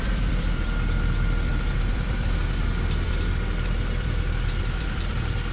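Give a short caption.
Old Thaco Forland truck's diesel engine working hard at close range as the truck, loaded with acacia logs, moves on a steep dirt track.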